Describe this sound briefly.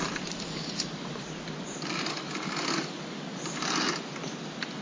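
Safety pulley rolling in short pushes along a steel overhead cable, with a few sharp metallic clicks from the clips and cables.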